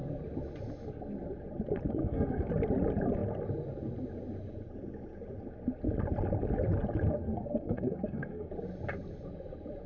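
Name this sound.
scuba regulator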